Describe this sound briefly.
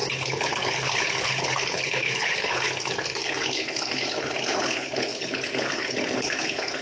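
Water running and splashing steadily, with a low steady hum underneath.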